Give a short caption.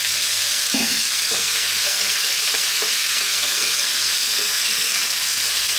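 Cubed sweet potato and sliced onions sizzling in oil in a non-stick frying pan, a steady hiss, while a wooden spatula stirs them with a few soft scrapes against the pan.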